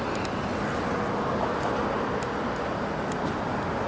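Steady city street traffic noise: a constant wash of passing cars.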